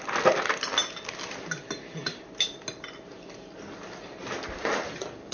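Spoons clinking and scraping against clear glass bowls of cereal and milk as people eat, a few sharp clinks scattered through, with some chewing.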